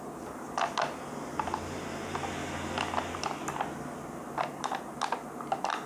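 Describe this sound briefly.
Scattered light clicks and taps of hands handling a plastic drink cup and silicone straws.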